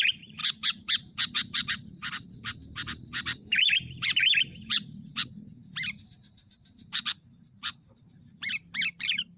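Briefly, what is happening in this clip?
Sooty-headed bulbul calling.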